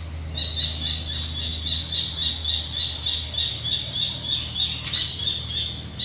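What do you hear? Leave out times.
Steady high-pitched drone of forest insects.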